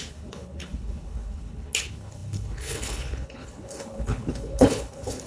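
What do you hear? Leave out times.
Close-up mouth sounds of eating: chewing and lip-smacking with many short wet clicks, mixed with soft squishes of fingers working rice and curry on a metal plate.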